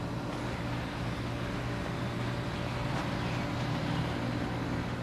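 Char-Griller Gravity 980's draft fan blowing into the charcoal hopper, a steady hum that drops away near the end.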